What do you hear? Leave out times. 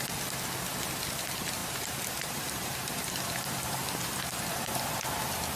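Wood campfire crackling: a steady low rumble and hiss of the flames, with sharp pops from the burning logs scattered irregularly.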